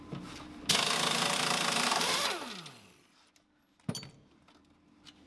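Impact wrench run hard for about a second and a half to undo a bolt, then spinning down with a falling whine as the trigger is released. A single sharp knock follows about four seconds in.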